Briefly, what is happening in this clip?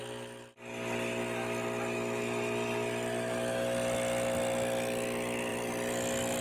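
Backpack leaf blower's petrol engine running steadily at high speed.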